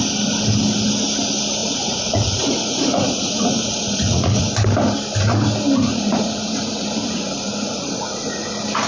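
Steady hiss of a gas burner flame heating oil in a pot, with a few light knocks and clicks from handling around the middle and near the end.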